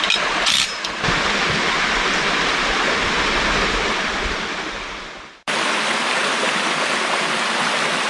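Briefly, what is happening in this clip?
A quick run of about eight sharp metallic clicks and rattles from handling quarter-inch steel cable and its fittings at a block wall.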